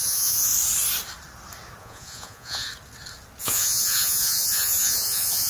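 Aerosol can of red spray paint hissing as paint is sprayed onto a rough wall, in two spurts: one ending about half a second in, and a longer one of about three seconds starting about three and a half seconds in. A few faint clicks fall in the gap between.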